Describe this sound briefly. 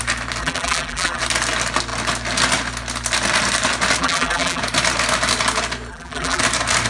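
Grated cheese shaken from a canister over a pan of cream sauce.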